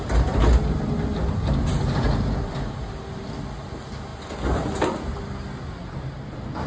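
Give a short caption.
Rear-loading refuse truck's engine running.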